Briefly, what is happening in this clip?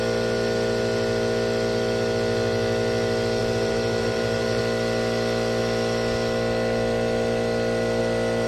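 McGraw 20-gallon oil-lubricated air compressor switched on for its first break-in run, its motor and pump running loudly at a steady, unchanging pitch.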